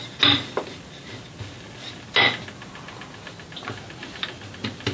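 A wooden rolling pin rolling out dough on a countertop, with two sharp knocks about two seconds apart. These are followed by a run of light taps and soft rustles as the thin dough sheet is handled and patted flat.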